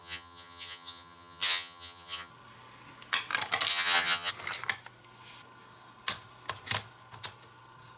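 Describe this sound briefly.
Hard plastic toy track-set parts being handled and snapped together: a run of sharp clicks and light rattles.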